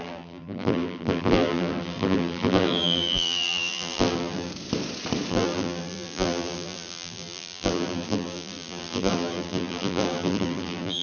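Aerial fireworks going off in a rapid string of sharp bangs and pops, with a falling whistle about two and a half seconds in and another near the end.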